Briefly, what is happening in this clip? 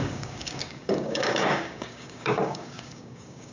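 Metal hand tools and small hardware clinking and rattling against a workbench as they are handled: three short bouts of clatter.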